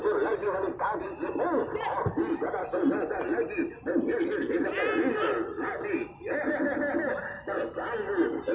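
Several people's voices close by, chattering and laughing over one another without a break.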